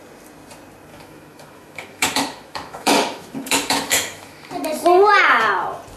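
Near quiet at first, then a few short sharp noises from about one and a half seconds in, followed near the end by a child's drawn-out vocal sound that rises and falls in pitch.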